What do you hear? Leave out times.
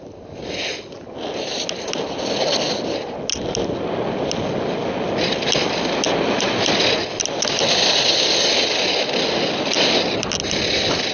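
Skis scraping over hard, textured snow in a run of linked turns, each turn a surge of scraping with short lulls between.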